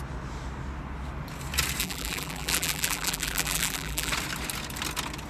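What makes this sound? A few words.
paper wrapper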